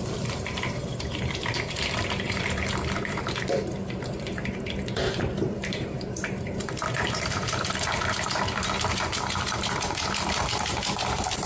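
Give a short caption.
Thick blended chile sauce pouring from a blender jar into a stainless steel mesh strainer, with a couple of sharp knocks.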